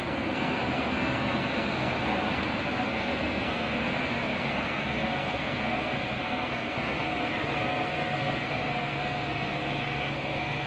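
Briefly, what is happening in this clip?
Combine harvester running steadily while harvesting rice: a continuous engine drone mixed with the churning of its cutting and threshing machinery.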